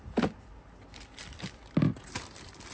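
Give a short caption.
Clear plastic packaging bags crinkling as a cordless drill and its packaging are handled, with two dull knocks.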